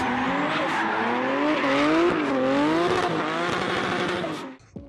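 Toyota Supra MkIV's 2JZ-GTE inline-six engine revving hard, its pitch climbing and dropping five or six times in quick succession. The sound cuts off suddenly near the end.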